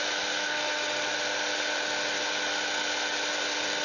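Miyako single-speed blender's motor running steadily at high speed with no jar fitted: a constant whine over a hiss. It is the blender running again after its open motor winding was bridged.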